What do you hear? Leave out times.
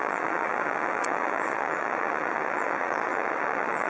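Steady rushing of waterfalls, an even roar of falling water without rhythm, with faint high chirps here and there.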